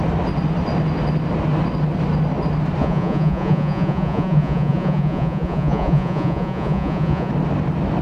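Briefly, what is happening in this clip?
NJ Transit commuter train running at speed, heard from inside a passenger car: a steady loud rumble of wheels on rail with a constant low drone.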